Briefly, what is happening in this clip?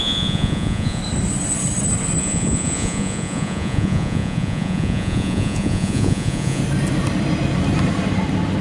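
A CSX intermodal freight train of empty well cars rolling by with a steady low rumble. Its wheels squeal in thin, high tones that come and go, shifting in pitch, heard from inside a car.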